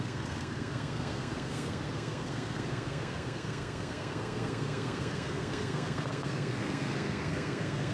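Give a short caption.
Steady rumble of road traffic as outdoor background noise.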